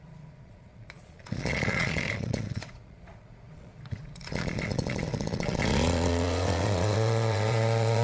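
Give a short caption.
Makita EM250 brush cutter engine being pull-started: a couple of short starter pulls.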